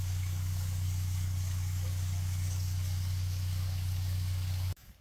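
Narrowboat's diesel engine running steadily at tick-over, a loud constant low hum with a faint hiss over it, which cuts off suddenly about five seconds in.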